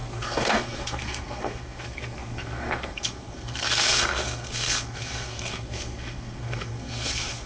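Biting and crunching into a raw iceberg lettuce heart, with a sharp crack about half a second in and a louder spell of crunchy chewing about three and a half seconds in.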